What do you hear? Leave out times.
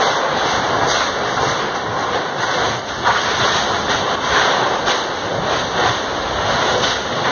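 Steady rushing hiss with many small crackles and pops throughout, from vegetation burning and smouldering where lava has run into the forest.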